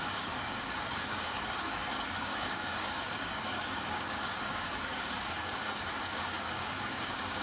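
Countertop jug blender running steadily at one speed, blending pomegranate seeds and water into juice.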